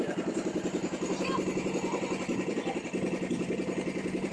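A small engine running steadily, with a rapid, even pulse.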